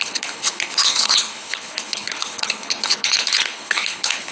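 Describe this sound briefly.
Fingernails scraping and tapping inside a small clear plastic blush case as crumbled pressed blush powder is worked out onto a plastic lid. The sound is irregular flurries of quick clicks and scratches with short pauses between them.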